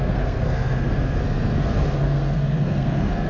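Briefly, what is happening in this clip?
2015 Harley-Davidson Dyna Low Rider's Twin Cam V-twin engine running hard on track from a bike-mounted camera, with wind rush over the microphone.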